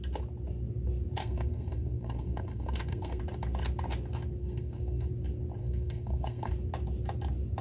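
Small, irregular clicks and taps of fingers handling stiff control wires and plastic terminal blocks on a DIN-rail panel, over a low steady hum.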